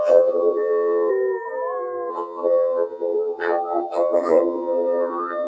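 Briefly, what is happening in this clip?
A group of people howling together in imitation of wolves over a video call. Many voices overlap at different pitches, each holding long notes that slide up and down.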